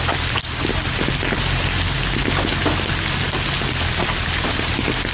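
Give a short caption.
Steady rain falling, an even hiss with scattered individual drops ticking sharply through it.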